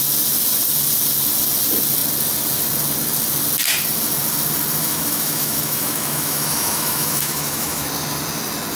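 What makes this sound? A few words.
film camera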